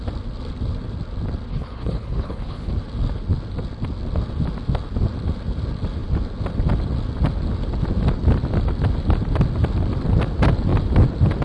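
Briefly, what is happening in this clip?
Wind buffeting a bicycle-mounted camera's microphone at racing speed, over the rumble of tyres on a coarse road surface.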